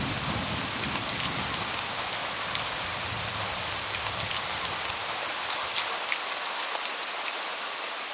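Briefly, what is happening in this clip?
Steady rain falling.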